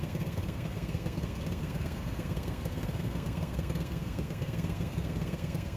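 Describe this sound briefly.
Honda Click 125i scooter's single-cylinder engine running with a steady low rumble, mixed with even ride noise.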